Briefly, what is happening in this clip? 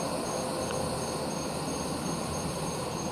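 Crickets chirping: a steady high trill.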